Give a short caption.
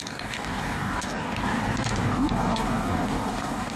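Pearls clicking against one another and against the mussel shell as they are picked out and added to a handful, with sharp, irregular clicks throughout.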